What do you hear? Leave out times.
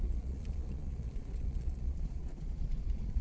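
Car driving over a snow-drifted road, heard from inside the cabin: a steady low rumble of engine and tyres on snow.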